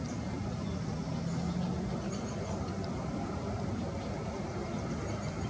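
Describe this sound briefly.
Steady low rumble of distant traffic, with a few faint, far-off high bird chirps.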